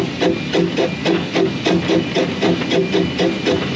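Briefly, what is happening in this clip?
Exhaust beats of the narrow-gauge steam locomotive Hunslet No 827 "Sybil" chuffing from its chimney while it runs.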